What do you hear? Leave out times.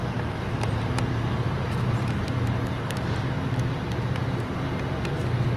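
Virginia Railway Express commuter train pulling away along the platform: a steady rumble of wheels on rail with a low engine hum from its diesel locomotive.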